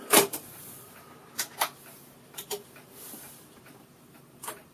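Several sharp mechanical clicks from the Teac A-4000S reel-to-reel deck's front-panel transport push buttons being pressed. A louder click comes near the start, then pairs of clicks and a last one near the end.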